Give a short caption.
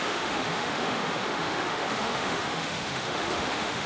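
Heavy rain falling steadily, with pooled rainwater spilling off the edge of a sagging tarp in a sheet as it is pushed up from below with a pole.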